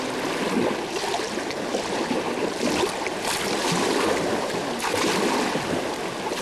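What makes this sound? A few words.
waves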